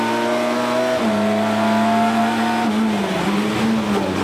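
Rally car engine at speed, heard from inside the cockpit. The engine note dips briefly about a second in, climbs steadily, then falls and wavers from about three seconds in.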